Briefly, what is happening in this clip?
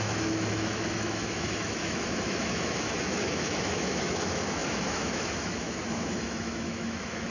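Ocean surf washing onto a sandy shore.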